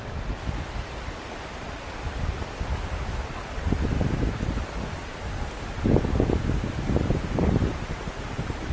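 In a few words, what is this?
wind noise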